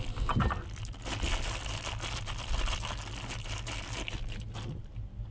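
Thin clear plastic bag crinkling in the hands as a small capsule-toy figure is unwrapped, with a few light clicks in the first second.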